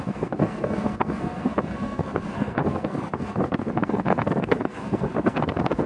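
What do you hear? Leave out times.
Wind buffeting the microphone over the rush and wash of sea water along the hull and across the low side deck of a deep-laden cargo ship under way, with a steady low hum underneath.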